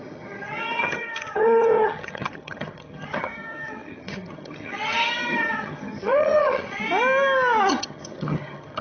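A domestic cat meowing repeatedly: about seven calls, each rising and then falling in pitch, with small clicks in the gaps between them.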